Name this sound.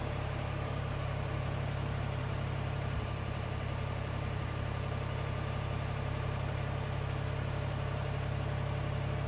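tractor engine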